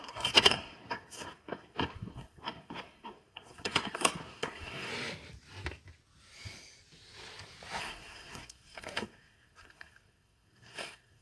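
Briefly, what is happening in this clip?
Hand tools being worked on car interior hardware: a socket and ratchet wrench clicking and clattering, with knocks and scrapes from the seat belt anchor and plastic trim. The sounds come irregularly, with short quiet gaps between them.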